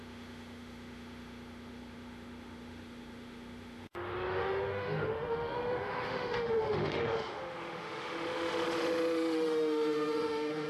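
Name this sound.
car engine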